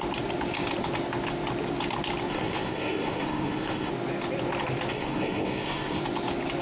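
Typing on a computer keyboard: quick, irregular key clicks in short runs with brief pauses, over a steady low electrical hum.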